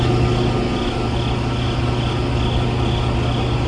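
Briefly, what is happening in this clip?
Small electric motor driving a miniature toy cement mixer's drum.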